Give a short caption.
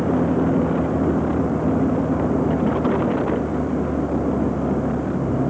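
Car engine heard from inside the car while driving in town, its pitch rising and falling several times as it accelerates, eases off and changes gear, over steady road noise.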